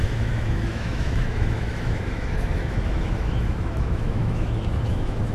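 Street traffic: passing motor vehicles' engines and tyres making a steady low rumble.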